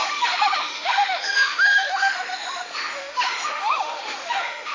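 Dog barking repeatedly in short barks, several a second.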